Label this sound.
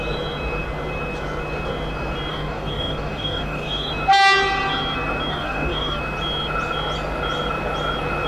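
train horn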